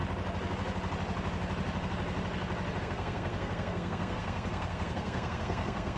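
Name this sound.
tractor engine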